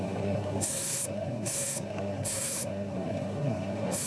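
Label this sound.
paint sprayer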